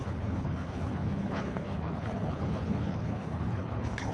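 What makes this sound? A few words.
rumble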